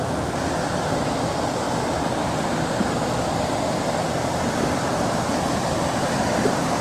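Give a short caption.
Steady rush of lake waves and churned water from a paddle steamer's paddle wheels, growing slowly louder as the steamer draws close.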